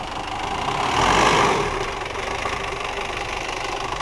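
A motor running steadily with one constant hum, under a broad noise bed that swells louder for about a second, starting a second in.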